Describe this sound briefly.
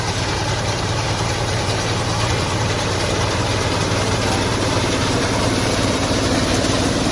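Small track-type combine harvester running steadily while harvesting rice, its engine and threshing machinery growing gradually louder as it approaches.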